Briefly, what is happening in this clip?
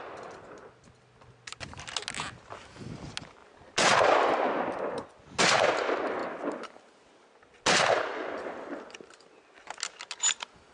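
Shotgun fired over and over at flying doves.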